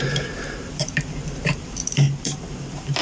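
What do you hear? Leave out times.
Scattered small plastic clicks and taps from Lego pieces being handled, as a minifigure torso is picked up off a stack of clear bricks. They come irregularly, about a dozen in all.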